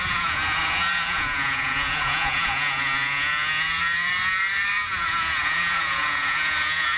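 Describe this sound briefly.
A 100cc two-stroke racing kart engine at full race pace, heard onboard: its pitch climbs along each straight and drops sharply into each corner, over and over, all lap long.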